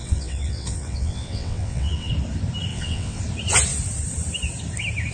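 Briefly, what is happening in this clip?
Outdoor ambience with small birds chirping in quick runs of short chirps over a low steady rumble.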